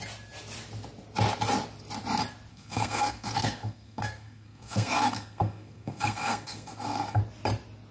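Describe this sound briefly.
Knife slicing a green chili pepper on a wooden cutting board: irregular taps and scraping strokes.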